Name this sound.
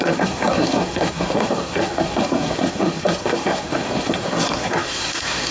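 ratchet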